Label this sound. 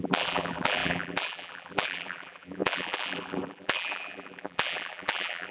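handgun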